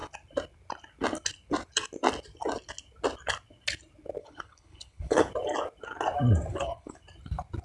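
Close-up mouth chewing of fried tempe and rice, a run of short clicking mouth sounds about three a second. Around five and a half to six and a half seconds in there is a louder stretch with a low sound falling in pitch.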